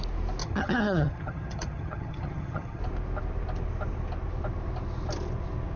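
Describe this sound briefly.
Truck engine droning steadily, heard from inside the cab.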